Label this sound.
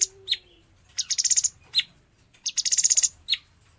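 leafbird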